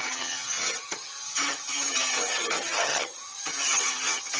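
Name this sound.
rotary tool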